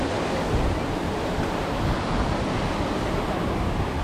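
Steady noise of sea waves and surf, with a strong, fast wind buffeting the microphone in low rumbles.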